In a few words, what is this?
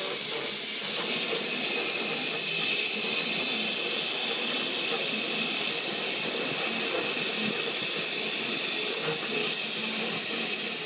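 hiss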